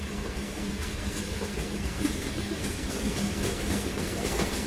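Covered hopper cars of a CSX freight train rolling past. The wheels on the rails make a steady rumble, broken by a few clicks as they pass over rail joints.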